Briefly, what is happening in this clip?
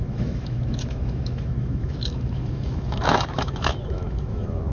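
Small plastic toys clicking and clattering as hands sift through a plastic basket of them.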